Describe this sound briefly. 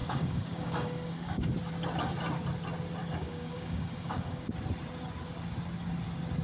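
Diesel engines of a Kobelco hydraulic excavator and dump trucks running, with a steady low rumble and a thin steady whine.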